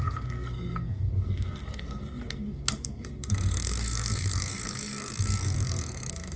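Shimano spinning reel being worked by hand: a few clicks about two and a half seconds in, then a loud, very fast run of ratcheting clicks and whirring from the reel's mechanism for about four seconds.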